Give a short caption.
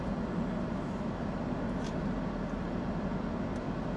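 Car driving, heard from inside the cabin: a steady low rumble of engine and tyre noise with a few faint clicks.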